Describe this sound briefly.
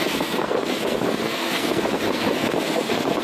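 Wind buffeting the microphone over the steady running noise of a motorboat underway.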